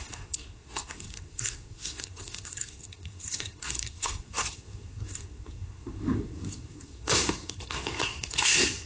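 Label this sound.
plastic wrap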